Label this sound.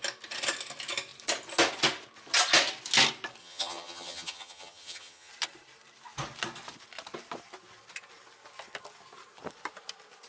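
clatter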